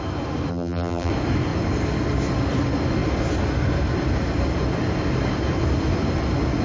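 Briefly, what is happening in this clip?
Steady low rumbling background noise of an indoor shopping mall.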